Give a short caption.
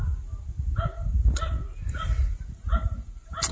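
A dog barking repeatedly in short, high yaps, coming in quick runs, over a low rumble on the microphone.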